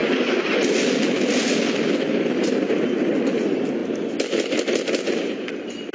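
Gunfire: quick sharp shots over a continuous loud rushing noise, with a dense run of shots about four and a half seconds in.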